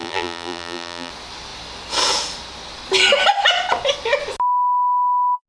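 A woman giggling and laughing, then, about four and a half seconds in, a steady single-pitch censor bleep that blots out a swear word, lasting about a second and a half with a brief break near its end.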